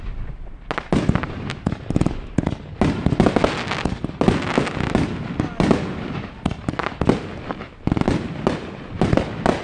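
Fireworks going off in rapid succession: many sharp bangs and crackles, several a second, after a brief lull about half a second in.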